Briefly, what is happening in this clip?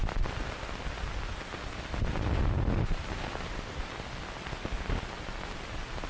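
Surface noise of an old film print's soundtrack running over the leader: a steady hiss and low hum with scattered pops and crackles.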